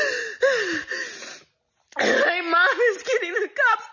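A woman sobbing and wailing: two falling, drawn-out cries in the first second or so, a sudden break, then a longer run of shaky, quavering sobs.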